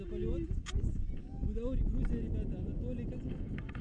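Wind buffeting a helmet-mounted action camera's microphone in a gusty low rumble, with voices talking over it.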